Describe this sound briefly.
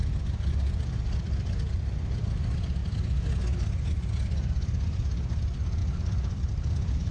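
Motorcycle engines running at low speed in slow street traffic, a steady low rumble.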